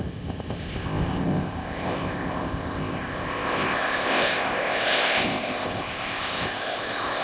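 Single-engine propeller plane taxiing close past, its engine and propeller noise swelling as it goes by, loudest about three and a half to four and a half seconds in.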